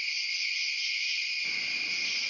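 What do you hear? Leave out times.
Crickets chirping steadily at night in a continuous high-pitched trill.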